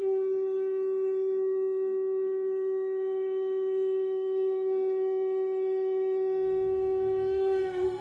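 A conch shell (shankh) blown in one long, loud, steady note held without a break. A low drone comes in near the end.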